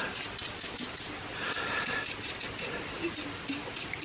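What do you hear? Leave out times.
Paintbrush stippling paint onto a glass jar.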